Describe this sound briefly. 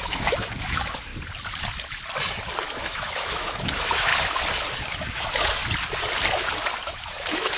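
Hands splashing and sloshing through shallow muddy water, groping in the mud for catfish, with irregular slaps and swishes.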